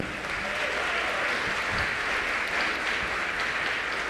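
Audience applauding steadily, with one sharp click just after the start.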